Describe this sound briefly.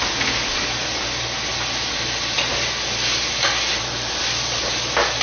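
Seafood sizzling in hot butter and oil in a frying pan, the sizzle starting suddenly as it goes in and holding steady. A few short clicks of stirring come through it.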